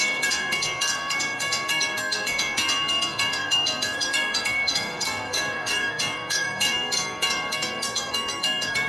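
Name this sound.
crossing bell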